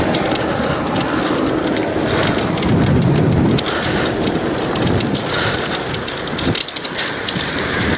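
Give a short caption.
Wind buffeting an earpiece microphone during a bike ride, a steady rushing noise broken by many small crackles.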